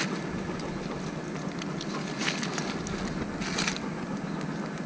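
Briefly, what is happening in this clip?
Close rustling and handling noise with scattered light clicks, around a Belgian Malinois in a leather harness pressed up against the microphone.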